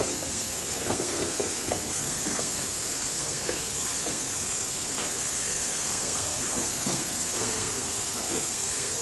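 Beef cutlets searing in a very hot pan over a gas flame: a loud, steady sizzling hiss.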